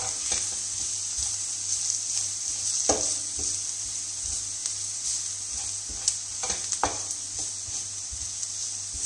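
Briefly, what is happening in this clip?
Onions, green chili, garlic and spices sizzling in oil in a stainless steel frying pan, with a steady hiss.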